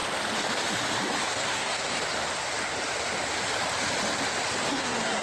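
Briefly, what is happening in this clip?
Small waves of the Gulf of Riga washing in over a flat sandy beach.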